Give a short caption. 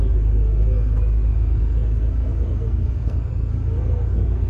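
Steady low rumble of a coach bus's engine and tyres at motorway speed, heard from inside the cabin.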